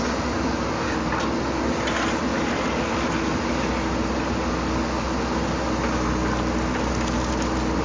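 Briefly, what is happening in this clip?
JCB 3DX backhoe loader's diesel engine running steadily under load as the backhoe arm digs and swings, with a few short sharp clanks from the bucket and ballast now and then.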